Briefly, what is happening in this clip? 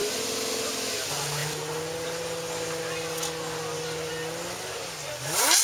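Lexus LFA's V10 idling in neutral.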